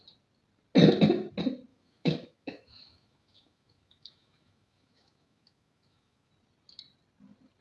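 A person coughing: one long cough about half a second in and two short ones soon after, followed by small clicks and taps of hands and food on glass plates.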